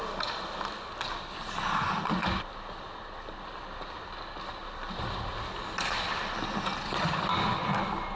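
Ice hockey play: skate blades scraping and carving on the ice in two busier stretches, with several sharp clacks of sticks and puck.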